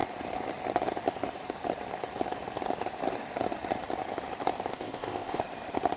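Heavy rain pattering, a dense irregular run of drops hitting a surface.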